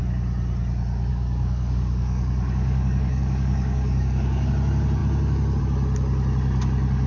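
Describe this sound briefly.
Engine of a modified timber-hauling truck running steadily and loudly. Its pitch drifts down and up a little.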